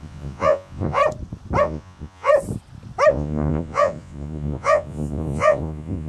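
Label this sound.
dog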